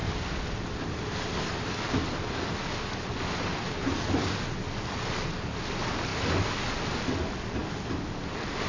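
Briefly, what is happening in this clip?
Wind buffeting the microphone and water rushing past the hull of a passenger ferry under way, with the ferry's engine running steadily underneath and a few short bumps.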